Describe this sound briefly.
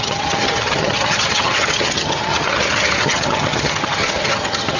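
A motorized Tomica toy-car lift runs on its plastic track, a dense clicking clatter of die-cast cars knocking against each other and the plastic as they are carried up the ramp. A steady whine runs underneath.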